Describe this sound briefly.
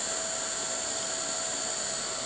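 Craft heat gun (embossing heat tool) running steadily, a hiss of blown air with a high whine, used to resoften Friendly Plastic thermoplastic.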